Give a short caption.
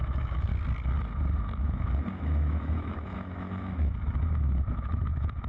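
Off-road vehicle engine running hard on a dirt track, revving up and down without a break, with wind buffeting the microphone.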